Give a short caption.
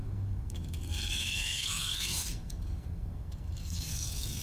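Knife blade being stroked across a wet Naniwa Professional (Chosera) 600-grit whetstone, a gritty rasp with each pass.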